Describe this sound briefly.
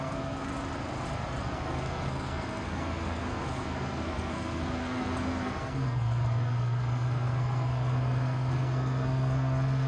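1980 American LaFrance pumper fire truck's engine pulling through the gears, heard from inside the cab.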